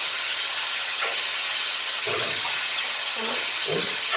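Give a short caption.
Food frying in a pan on a gas hob: a steady sizzling hiss with scattered crackles and pops.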